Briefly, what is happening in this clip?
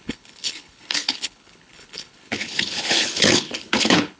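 A couple of light knocks.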